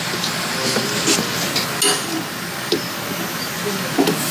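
A few sharp clicks and knocks from hands working at the trencher's tire, the loudest about two seconds in, over a faint steady background.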